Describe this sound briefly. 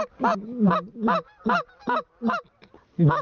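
Goose honking.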